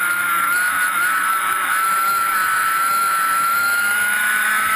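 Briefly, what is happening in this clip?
Two-stroke TaG racing kart engine heard from onboard at race pace.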